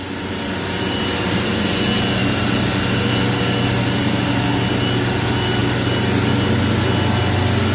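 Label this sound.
machinery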